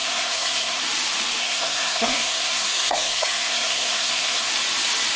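Chunks of marinated beef stew meat sizzling steadily as they sear in a hot frying pan. A few light clinks, the sharpest about three seconds in, as the pieces are turned.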